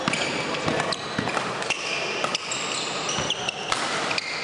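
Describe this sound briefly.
Badminton doubles rally: sharp racket hits on the shuttlecock at irregular intervals, mixed with short high squeaks of court shoes on the hall floor, over a background of voices echoing in the hall.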